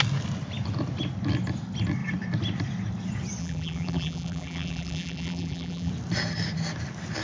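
Small birds chirping in short scattered calls over a steady outdoor background hum, with a few brief rustling clicks near the end.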